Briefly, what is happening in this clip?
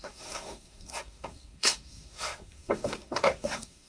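Hand tools working the nuts on a rusty hand-cranked seed drill's iron gears: a socket, a wrench and pliers click and clink against the metal in irregular clusters of sharp sounds.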